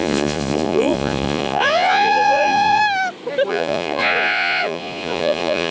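A long, high-pitched scream held for over a second, then a shorter, higher cry, over the steady scraping hiss of a Madeira wicker toboggan's wooden runners sliding fast down a paved street.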